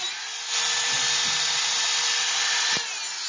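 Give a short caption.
Angle grinder with an abrasive disc grinding the profile into a steel dagger blade.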